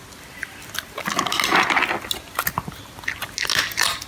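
Shih tzus chewing and crunching food, in irregular crunches with a denser run about one and a half seconds in and a few sharp crunches near the end.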